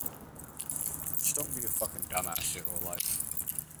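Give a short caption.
Irregular light clicks and rattles right at the phone's microphone as it is handled and moved, over a low steady hum.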